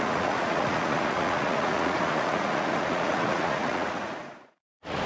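Steady rush of fast-flowing river water, swollen with rain. It fades out about four seconds in, and after a short gap a similar rush starts again near the end.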